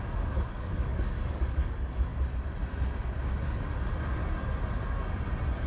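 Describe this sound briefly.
Freight train tank cars rolling past, a steady rumble of steel wheels on rail.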